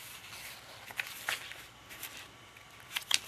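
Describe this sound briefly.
A sheet of paper being folded and creased by hand into a paper airplane: irregular rustling and crinkling with sharp little clicks as fingers press and run along the folds, in short spells with quieter pauses between.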